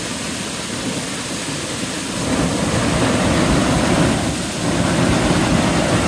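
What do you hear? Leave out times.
Waterfall roaring: a loud, steady rush of falling water.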